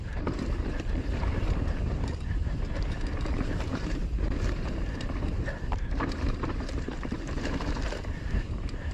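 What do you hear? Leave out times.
Mountain bike riding down a dirt trail: heavy wind rumble on the helmet-camera microphone over the tyres rolling on dirt, with frequent rattles and knocks as the bike goes over roots and bumps.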